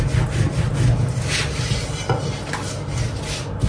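Long thin wooden rolling pin (oklava) rolling thin yufka dough wound around it on a floured silicone mat, a faint steady rubbing under the palms as it is pushed along.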